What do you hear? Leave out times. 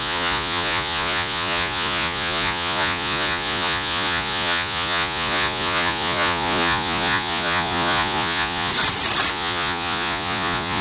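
High-speed paper cup forming machine running: a fast, even clatter of mechanical clicks from its turret and forming stations.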